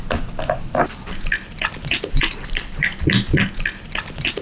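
A corgi licking and eating soft frozen custard from a paper cup, close up: a quick, irregular run of wet tongue-and-lip smacks and clicks, several a second, thicker after about a second and a half.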